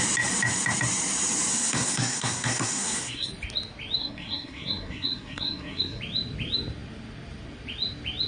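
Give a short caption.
Handheld gas torch flame hissing steadily as it heats a spring-steel strip, with a few clicks.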